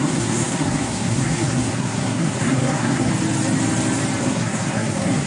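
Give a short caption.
Crawler excavator's diesel engine running steadily as the machine works, a constant drone with one strong steady tone.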